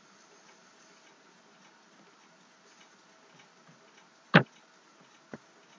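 Two computer mouse clicks over a faint steady hiss: a sharp, loud one about four and a half seconds in and a fainter one a second later.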